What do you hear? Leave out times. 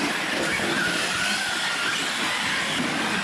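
Several radio-controlled trucks racing on a dirt track: a motor whine that rises and falls with the throttle, over a steady hiss, with a few short knocks.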